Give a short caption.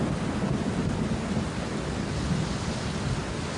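Steady rain falling through a thunderstorm, with low thunder rumbles.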